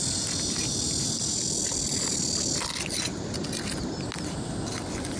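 Insects chirring: a steady high trill that fades about halfway through, with a couple of sharp clicks.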